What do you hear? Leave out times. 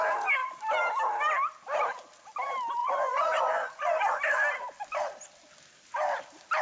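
A pack of beagles baying on the track of a cottontail rabbit, their many calls overlapping almost without a break.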